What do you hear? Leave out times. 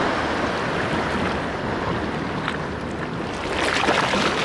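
Sea waves washing and breaking against shoreline rocks.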